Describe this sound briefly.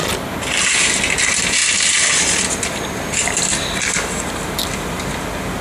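Eating soup from a ceramic bowl with a wooden spoon.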